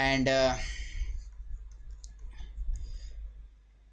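A man's voice holds a short drawn-out sound at the start, then a few faint scattered clicks follow over a low steady hum.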